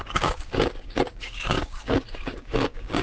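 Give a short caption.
Thin clear ice cubes being bitten and chewed, a fast, unbroken run of crisp crunches and cracks.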